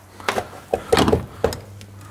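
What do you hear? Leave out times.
Crushed dry ice being scooped out of a plastic ice chest and dumped and patted onto a car's floor pan: irregular crunching and crinkling, coming in several spells with short pauses between.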